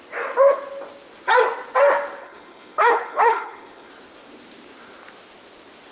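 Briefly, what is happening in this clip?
A dog barking over and over in runs of short, high-pitched barks and yips.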